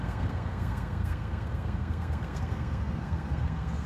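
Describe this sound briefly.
Cummins Big Cam 350 diesel in a 1979 Kenworth W900A being started: a low rumble while it turns over.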